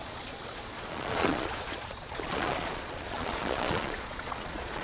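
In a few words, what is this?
ocean waves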